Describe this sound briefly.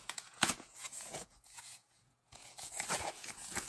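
Packing tape on a cardboard shipping box being slit and torn and the box flaps pulled open by hand: short tearing rasps and scattered sharp snaps of tape and cardboard.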